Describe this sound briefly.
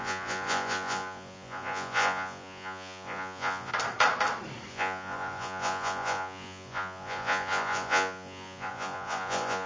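Light hammer taps on the tine-shaft oil seal of a Troy-Bilt Super Bronco tiller, tapping here and there around its rim to drive it into the housing square. The taps come in quick clusters with short pauses between, each with a brief metallic ring.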